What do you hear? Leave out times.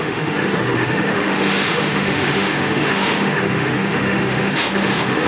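Motor-driven malt mill running steadily as it crushes malt, a constant motor hum under a grinding hiss.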